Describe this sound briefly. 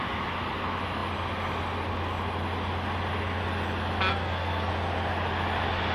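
Large cold milling machine running while it mills asphalt and conveys the millings into a dump truck: a steady low engine drone under a dense, rough cutting noise.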